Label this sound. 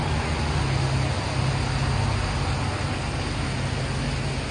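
background noise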